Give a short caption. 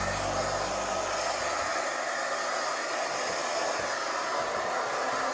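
Conair 1875-watt handheld hair dryer running steadily, blowing air onto a dog's damp coat to dry it.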